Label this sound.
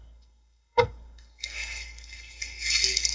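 multimeter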